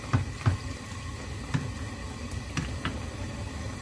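Pork and kimchi stir-frying in a pan over high heat: a faint steady sizzle, with several irregular knocks of a wooden spatula against the pan as the food is stirred.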